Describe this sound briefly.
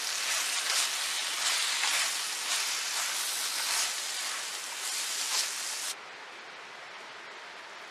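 Stir-fried pork and kimchi sizzling in a wok on a camp stove.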